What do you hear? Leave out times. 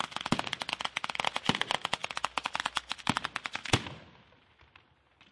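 A ground firecracker battery going off.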